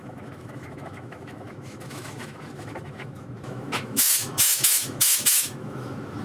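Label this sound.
compressed air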